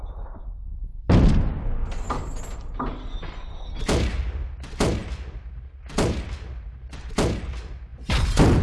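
Heavy machine-gun shots, about ten, spread irregularly half a second to a second apart rather than in one continuous burst, each trailing off in a ringing echo over a steady low rumble. The loudest come about one and a half seconds in and near the end.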